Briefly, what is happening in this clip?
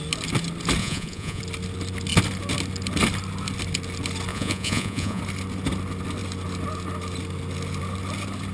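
Snowmobile engine running steadily at cruising speed, heard from the cargo sled it is towing, with the sled's wooden box rattling and knocking now and then as it bumps over the snow.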